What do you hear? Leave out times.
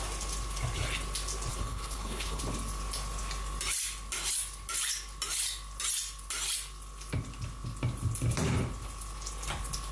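Chef's knife cutting raw chicken breast on a wooden cutting board.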